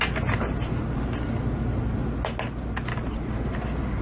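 Light clicks and taps from a handheld plastic tip thermometer being picked up and handled, with two sharp clicks close together a little past halfway, over low steady background noise.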